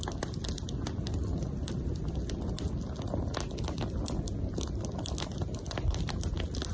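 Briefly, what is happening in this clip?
Small crackles and ticks, scattered and irregular, from a SOL Fire Lite fuel cube burning under a canteen cup.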